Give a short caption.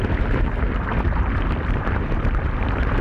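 Hot water being poured into a hole in lake ice, heard underwater through a hydrophone as a loud, dense rushing with a deep rumble.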